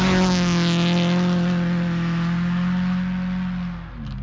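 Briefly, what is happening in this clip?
1998 Subaru Impreza 2.5RS rally car's flat-four engine held at high revs under load, with a hiss of tyres and spraying snow.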